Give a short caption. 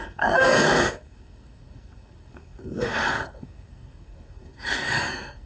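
A woman breathing hard in five deep, gasping, tearful breaths, the first two the loudest: crying in an emotional release.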